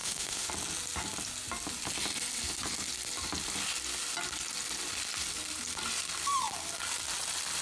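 Diced potatoes sizzling as they fry in oil in a skillet, with a spatula scraping and tapping against the pan as they are stirred.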